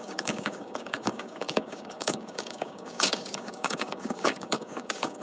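Irregular light clicks and taps, a few a second, over a faint background hiss.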